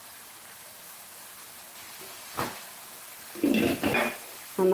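Masala of onion, tomato and mashed roasted eggplant sizzling faintly in a stainless-steel pan, with a single clink of the steel spoon against the pan about halfway through.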